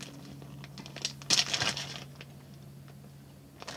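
Plastic bag of wax melts crinkling as it is handled, with a louder burst of rustling about one and a half seconds in.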